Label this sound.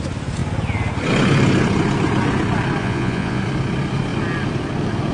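outdoor ambience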